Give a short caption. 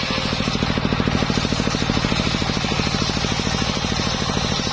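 Homemade table circular saw ripping a jackfruit-wood plank lengthwise: the saw's drive runs steadily with a rapid low pulsing while the blade cuts through the timber.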